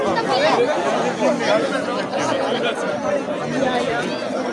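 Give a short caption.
Crowd chatter: many voices talking at once, overlapping with no single voice standing out.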